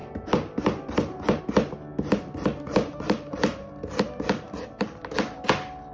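Kitchen knife slicing a cucumber thinly on the diagonal against a cutting board: a steady rhythm of sharp knife-on-board taps, about three a second.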